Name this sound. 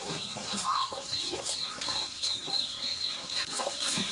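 chicken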